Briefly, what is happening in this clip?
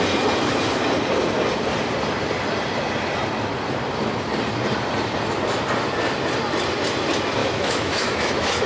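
Long freight train rolling past at close range, its cars clicking in a steady rhythm over the rail joints.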